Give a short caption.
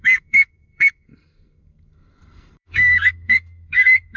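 Duck-like whistled peeps.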